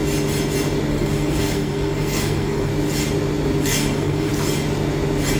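A knife trimming fat off raw pork: a string of faint, irregular scraping and slicing strokes over a steady low hum.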